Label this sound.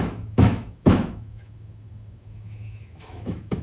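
ramp board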